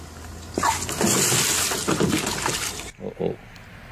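Water from a plastic toy bucket tipped out and splashing down, a rush lasting about two seconds that cuts off suddenly, with a child's cry mixed in as it starts.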